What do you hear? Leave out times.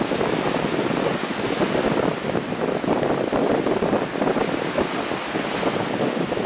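Rough sea surf breaking and washing up a sandy beach in strong wind, with the wind buffeting the microphone in gusts.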